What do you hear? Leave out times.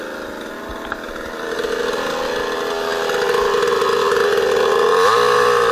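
Demon CS 58T 55 cc two-stroke chainsaw, a new saw still on its break-in, running at high revs and cutting into a fresh alder trunk with a full-chisel chain. Its engine pitch drops and recovers several times as the chain works through the wood.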